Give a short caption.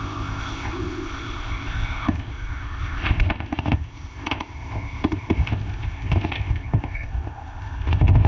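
Wind rushing and buffeting over the microphone of a hang glider's frame-mounted camera on final approach to landing, a steady low rumble throughout.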